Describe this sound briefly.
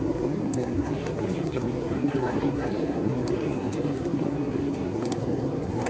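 Steady drone inside a jet airliner's cabin in flight: engine and airflow noise, with faint voices in the background.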